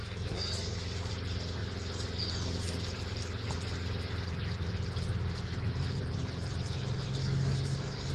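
A steady low motor hum made of a few even tones, growing a little louder late on.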